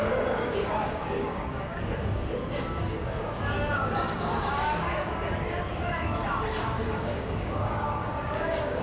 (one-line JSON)
{"title": "Ascolto il tuo cuore, città. I listen to your heart, city. Several chapters **SCROLL DOWN FOR ALL RECORDINGS** - Round Midnight April Friday with pipes sounds in the time of COVID19: soundscape.", "date": "2021-04-16 23:58:00", "description": "\"Round Midnight April Friday with pipes sounds in the time of COVID19\": soundscape.\nChapter CLXVIII of Ascolto il tuo cuore, città. I listen to your heart, city\nFriday, April 16th, 2021. Fixed position on an internal terrace at San Salvario district Turin, at the end I play some plastic and metal pipes (for electrical installation).\nOne year and thirty-seven days after emergency disposition due to the epidemic of COVID19.\nStart at 11:58 p.m. end at 00:15 a.m. duration of recording 16’48”", "latitude": "45.06", "longitude": "7.69", "altitude": "245", "timezone": "Europe/Rome"}